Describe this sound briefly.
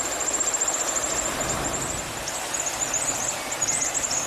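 Outdoor bush ambience: a steady soft hiss with repeated very high, rapid chirping trills.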